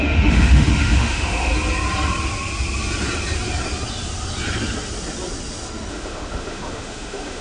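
Toei 5500-series electric train pulling away and accelerating, its motor whine rising slowly in pitch over a rumble of wheels on rail that fades as the train draws off.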